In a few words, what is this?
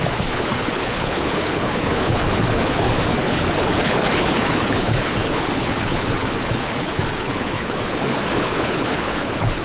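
river rapids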